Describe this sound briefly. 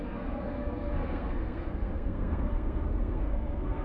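Boeing 787 Dreamliner's Rolls-Royce Trent 1000 jet engines at climb power just after takeoff: a loud, steady roar overhead with tones sliding slowly down in pitch as the aircraft climbs away.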